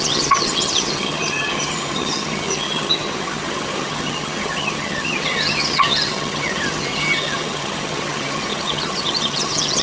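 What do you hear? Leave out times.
Songbirds chirping and trilling.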